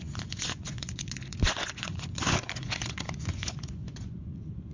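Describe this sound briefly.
Foil wrapper of a 2018 Panini Classics football card pack being torn open by hand: a run of crackling crinkles and rips.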